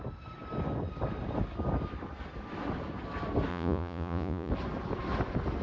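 Jet airliner's engines running, a steady rushing noise with a faint whine that slowly falls in pitch.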